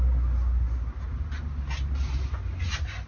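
Paintbrush dragging over watercolour paper, with a few short strokes in the second half as a dark line is drawn.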